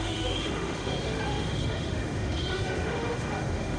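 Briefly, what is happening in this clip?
Busy street ambience: a crowd of voices talking over traffic, with vehicle horns tooting now and then.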